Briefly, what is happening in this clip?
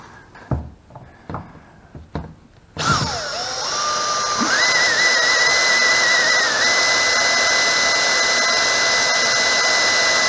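Makita cordless drill drilling holes into the car's sill.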